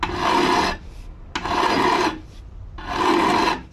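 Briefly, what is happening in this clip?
A hand file being stroked across the steel jaws of old wire cutters held in a vise.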